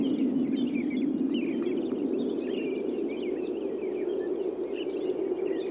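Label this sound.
wind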